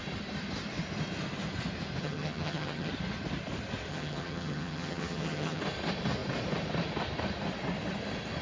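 Tank cars of a freight oil train rolling past: a steady rumble of steel wheels on the rails, with repeated clicks as the wheels pass over the track.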